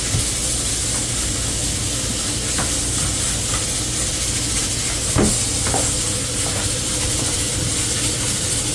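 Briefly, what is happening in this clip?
Steady sizzling hiss of pots and oil heating on a lit gas stove, with a few sharp clicks of a metal fork against plastic bowls as chicken pieces are turned in flour.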